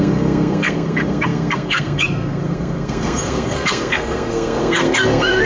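Streak-eared bulbul calling: a string of short, sharp down-slurred notes, then a brief wavering warble near the end.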